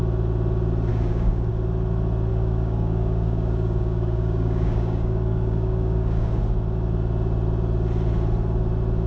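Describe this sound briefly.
Kubota KX040 mini excavator's diesel engine running steadily at high working revs while its Brush Hound FX-26 mulcher head chews small sucker growth.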